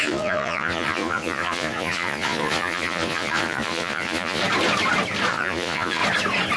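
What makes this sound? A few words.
chicken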